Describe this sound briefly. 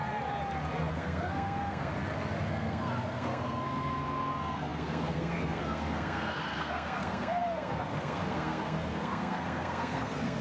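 Engines of a pack of small front-wheel-drive race cars running together as they pull away, their locked rear ends dragging on skid plates. A crowd cheers and shouts over them throughout.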